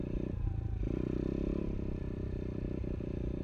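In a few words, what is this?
dirt bike engine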